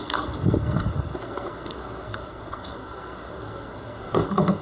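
Handling of a glass perfume bottle and its cardboard box: a few soft clicks in the first second, then a sharp click followed by two smaller ones about four seconds in.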